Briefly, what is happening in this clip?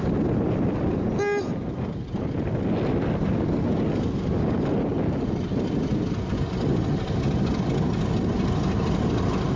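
Diesel locomotive passing over a road level crossing, its engine and train running loudly throughout.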